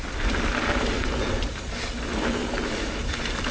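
Wind rushing over the action camera's microphone as a Trek Rail electric mountain bike rolls down a dirt trail, with a steady low rumble and scattered knocks and rattles from the bike over the terrain.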